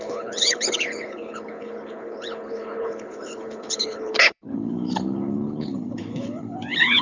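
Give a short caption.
Cat-like meowing calls, short rising-and-falling cries heard over a steady hum.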